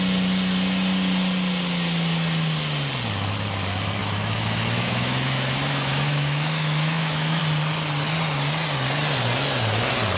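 Case IH 7240 Super Farm pulling tractor's turbocharged diesel engine running at full throttle while dragging a pulling sled. Its note holds steady, drops sharply about three seconds in, climbs back slowly, then wavers up and down near the end as the revs surge.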